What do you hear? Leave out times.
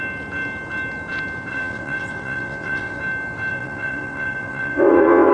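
Grade-crossing bells ringing steadily while a BNSF freight train's GE locomotive horn blows the crossing signal: long, long, short, long.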